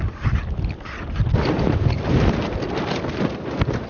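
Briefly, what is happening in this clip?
Strong gusting wind battering a small tent, the fabric shaking and billowing.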